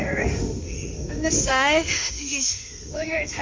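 A woman's voice making three short utterances, the middle one sliding sharply in pitch, over a steady low rumble of wind on the microphone.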